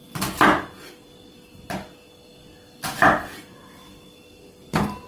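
Kitchen knife cutting through vegetables and knocking on a cutting board, four separate cuts a second or two apart, the first and third each a quick double knock.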